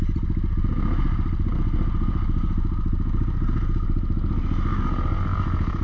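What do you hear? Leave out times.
Enduro motorcycle engine running steadily, with an even firing pulse.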